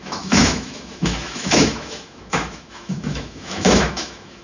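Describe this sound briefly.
A run of sharp knocks and clacks from hand tools and handling at a tiled wall, four of them loud.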